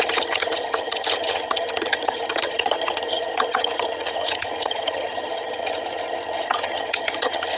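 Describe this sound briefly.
Hands handling an iPad Pro, its keyboard case and the box packaging: irregular clicks, taps and crinkles, over a steady hum.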